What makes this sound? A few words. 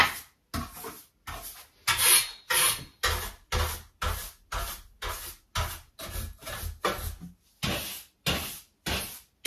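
brush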